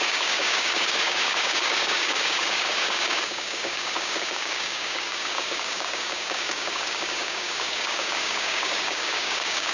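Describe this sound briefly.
Rain falling on rainforest ferns and foliage.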